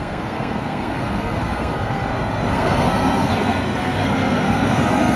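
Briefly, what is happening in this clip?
Diesel engine of a Mercedes-Benz Actros articulated lorry driving slowly round a roundabout towards and past the listener, its rumble growing steadily louder as it nears.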